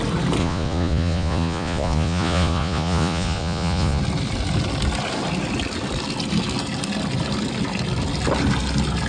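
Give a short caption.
Water from a hose jetting steadily into a metal tub of water and splashing, as a lion wades in it. A few sudden louder knocks stand out along the way.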